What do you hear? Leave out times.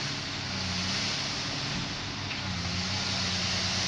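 Komatsu PC300 hydraulic excavator's diesel engine running under working load as the machine swings, digs and dumps coal into a dump truck. The engine note rises and falls with the load, over a steady hiss.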